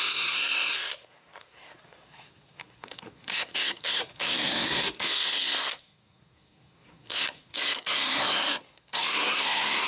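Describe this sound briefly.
Cordless DeWalt drill turning a 1¼-inch Forstner bit into a 6x6 wooden sill plate, boring a 3-inch-deep countersink for an anchor bolt. The motor's whine bends up and down in pitch as the bit loads up in the wood. It runs in long stretches, with several short stops and quick trigger bursts between them.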